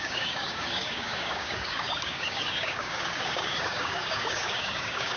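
A steady rushing noise like running water, with many small high chirps and trickles over it.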